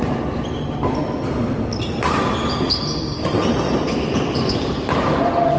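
Badminton doubles rally in a large hall: sharp racket hits on the shuttlecock, the loudest about two and a half seconds in, with brief high squeaks of shoes on the court floor.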